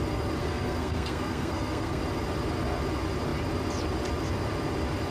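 Steady, deep rush of airflow and engine noise inside the flight deck of a Boeing 737-800 in descent.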